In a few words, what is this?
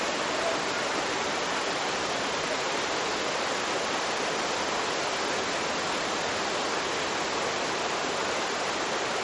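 river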